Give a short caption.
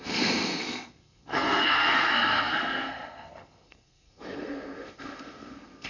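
A person breathing heavily and close to the microphone, in several long, noisy breaths.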